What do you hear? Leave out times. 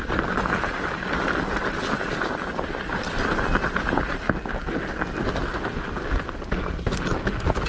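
Mountain bike riding down a rutted dirt downhill trail: tyres rolling over the ground and the bike clattering over bumps in a steady stream of small knocks.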